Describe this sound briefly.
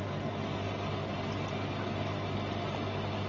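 Steady mechanical hum with a low drone and a few fixed tones, unchanging throughout.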